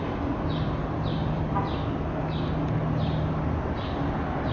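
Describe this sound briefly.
Outdoor garden ambience.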